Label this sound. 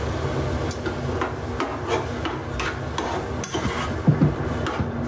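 stirring spoon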